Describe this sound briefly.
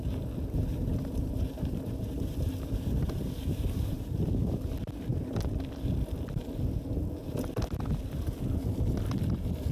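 Mountain bike riding over a rough dirt track: rumbling tyres and a rattling frame and parts, with frequent small knocks, and wind buffeting the microphone.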